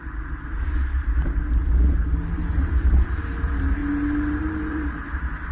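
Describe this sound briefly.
A 2013 Hyundai Veloster Turbo's 1.6-litre turbocharged four-cylinder running through a Borla aftermarket exhaust while driving, with a steady low rumble and road and wind noise.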